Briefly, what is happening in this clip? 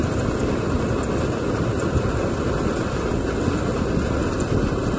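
Portable gas camping stove burner running under an aluminium kettle, a constant, even rushing noise.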